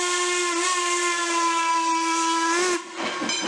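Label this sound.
steam locomotive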